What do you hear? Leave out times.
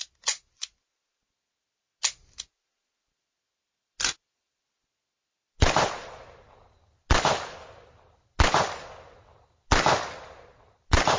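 .38 revolver gunshots.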